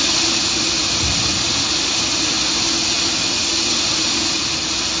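Steady rushing hiss from a rocket on its launch pad in the last seconds of the countdown, with vapor venting from the vehicle, over a faint steady hum.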